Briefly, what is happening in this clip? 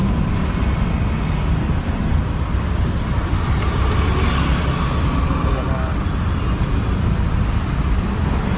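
Steady roadside traffic rumble from passing vehicles, with faint voices of people nearby.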